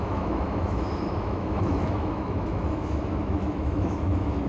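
Inside a moving MTR M-Train metro car running through a tunnel: a steady rumble of wheels and running gear, with a brief faint high squeal about a second in.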